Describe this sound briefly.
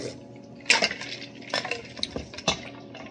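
Metal ladle clinking several times against a stainless steel bowl of iced fruit punch, with ice and liquid stirring.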